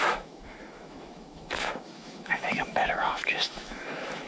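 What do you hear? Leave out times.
A man whispering in short bursts.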